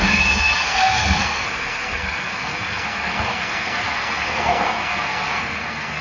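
Steady ride noise from inside a moving open-sided rickshaw: a low rumble under an even hiss.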